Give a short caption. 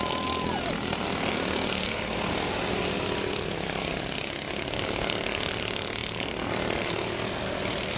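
Racing riding lawn mowers' small engines running hard, with a steady drone as several mowers pass close by and carry on around the dirt track.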